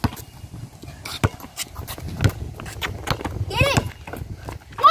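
A basketball bouncing on a concrete court, sharp bounces about once a second. Near the end comes a boy's loud shout or yell.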